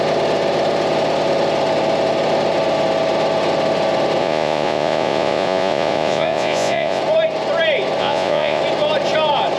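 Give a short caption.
Panhard AML 60 armoured car's air-cooled flat-four petrol engine running at a steady idle.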